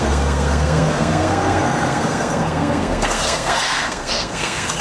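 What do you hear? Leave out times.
Tsugami BU26-SY Swiss-type CNC lathe running a cycle.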